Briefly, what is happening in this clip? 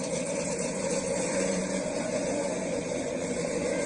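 Car show ambience played back through a tablet's small speaker: vehicle engines running amid outdoor background noise.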